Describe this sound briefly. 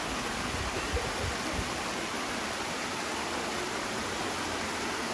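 Waterfall pouring into a rock pool: a steady, even rush of water.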